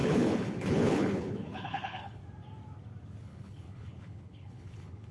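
Thin 0.4 mm sheet metal panel wobbling and rumbling in two loud bursts as it is handled against a steel cabinet frame, followed about one and a half seconds in by a short, wavering, high-pitched cry.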